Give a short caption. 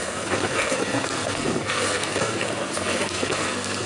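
A person crawling face down over stone paving: steady scraping and rustling of cloth dragging on the stone, with many small irregular clicks.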